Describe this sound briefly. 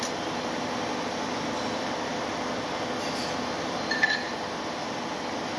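Hydraulic press power unit running steadily with a low hum, as steel sprocket blanks are handled in the die, with a few sharp metal clinks.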